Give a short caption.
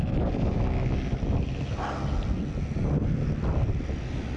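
Wind buffeting the microphone of a camera mounted on a moving bicycle's handlebars, a loud, steady rumble.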